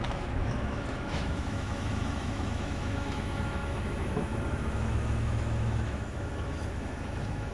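Engine of a truck-mounted boom crane running steadily while it hoists a log, its low hum growing stronger for about a second past the middle.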